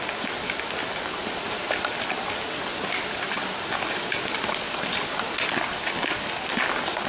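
Footsteps crunching on a gravel path together with the clicking of trekking-pole tips, faint at first and growing louder and more frequent toward the end as two walkers approach.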